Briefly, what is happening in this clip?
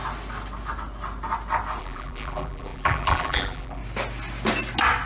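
Loose bolts and nuts clinking and the metal table legs knocking as they are handled and fitted onto the upside-down foosball table frame: irregular metallic clinks and clatters over a low steady hum.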